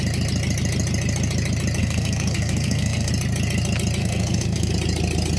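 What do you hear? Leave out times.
Ford 8N tractor's four-cylinder flathead gas engine idling steadily, freshly started.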